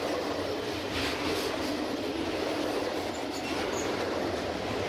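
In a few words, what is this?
train horn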